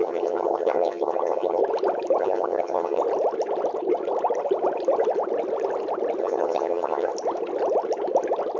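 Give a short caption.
Steady bubbling water, a dense crackle of small bubbles that keeps on evenly, like air bubbling through an aquarium.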